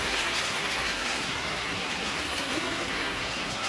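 H0-scale model freight train rolling along the layout track: a steady running noise with a few faint clicks as the wagons pass over the rail joints.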